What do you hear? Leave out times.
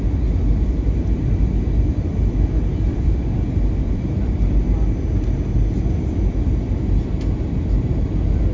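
Steady cabin noise of an Airbus A320 jetliner on final approach: the low rumble of its engines and rushing airflow, with a faint steady high whine on top.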